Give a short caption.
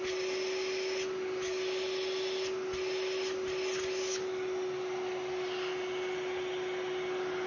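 Fantom Thunder 12-amp upright vacuum cleaner switched on.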